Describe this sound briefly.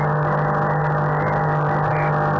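Powerboat engine running steadily at speed, heard from on board: a loud, even drone that holds one pitch.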